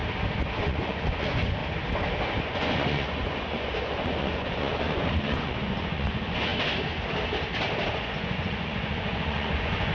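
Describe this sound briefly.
Gujarat Sampark Kranti Express passenger train running at speed, heard from an open coach door: loud, steady wheel-and-rail running noise with rushing air.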